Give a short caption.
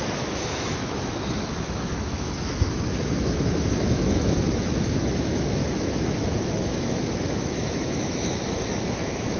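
Steady wash of ocean surf with wind rumbling on the microphone, swelling and easing without a break.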